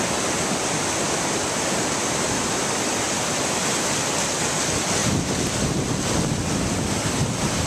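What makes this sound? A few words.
rapids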